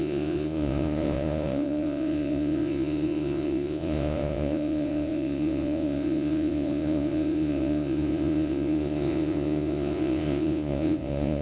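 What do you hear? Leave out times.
Sport quad engine running hard across sand. Its pitch holds steady for stretches and steps down and back up several times.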